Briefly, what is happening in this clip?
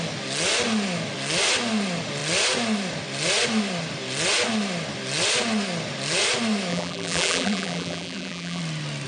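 1939 Auto Union Type D's supercharged V12 engine running steadily on the stand.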